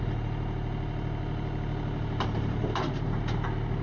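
Mini excavator's engine idling steadily, with a few short knocks scattered through it.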